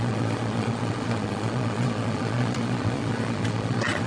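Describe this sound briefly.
Short plastic clicks and scrapes as a C5 Corvette fender duct and its push clips are handled and fitted by hand, a handful in all, over a steady low hum.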